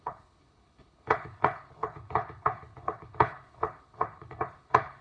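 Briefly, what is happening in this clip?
Kitchen knife chopping garlic cloves on a wooden cutting board.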